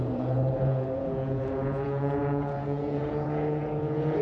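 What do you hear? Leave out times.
Piston engines of two aerobatic propeller planes droning steadily in a vertical climb.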